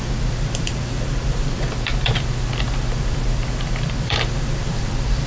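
A few separate computer keyboard key presses, the loudest about four seconds in, over a faint steady low hum.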